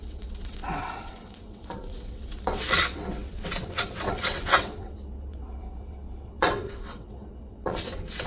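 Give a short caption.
Metal wok spatula scraping and clinking against an uncoated steel wok as fried rice noodles are scooped out.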